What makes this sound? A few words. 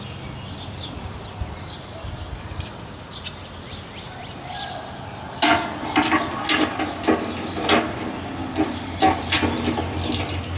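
sheet metal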